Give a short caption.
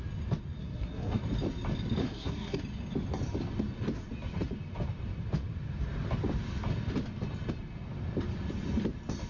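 Passenger coaches of an express train rolling past at close range: steel wheels clattering over the rail joints above a heavy, steady rumble.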